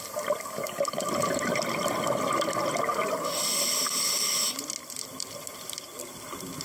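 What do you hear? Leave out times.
Scuba breathing heard underwater.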